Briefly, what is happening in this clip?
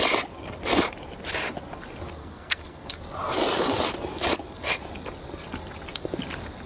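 Close-miked eating of spicy fried instant noodles with cheese and rice cakes.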